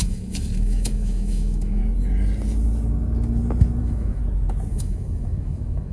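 Car cabin rumble of engine and road while driving, steady and low, with the engine note rising a little near the middle. A single short knock a little past the middle.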